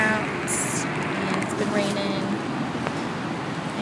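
Steady outdoor background noise of rain and road traffic, with a brief faint voice right at the start.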